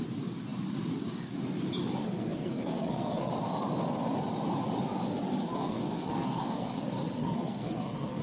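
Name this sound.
insect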